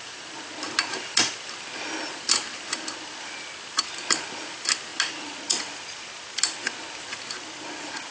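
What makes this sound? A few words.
lock pick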